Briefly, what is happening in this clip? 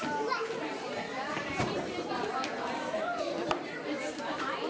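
Many children talking and calling out at play, their voices overlapping continuously, with a few short sharp knocks.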